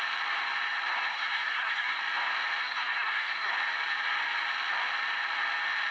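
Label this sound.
model train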